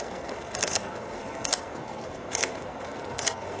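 Outdoor street ambience with a steady hum of distant traffic, broken by about five short, sharp clicks at irregular intervals.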